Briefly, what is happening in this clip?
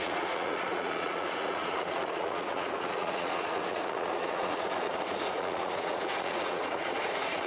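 Several Easykart 50 karts' small two-stroke engines buzzing as they race around the track, their overlapping pitches rising and falling with throttle and speed.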